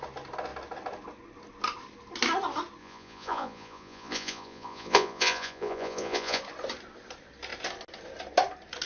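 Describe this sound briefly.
Plastic casing of an AquaSure water purifier being worked on by hand: scattered clicks, knocks and rattles as it is unscrewed and opened.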